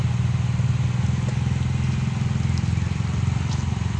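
Diesel engine of heavy construction machinery running steadily, with an even, unchanging low pitch.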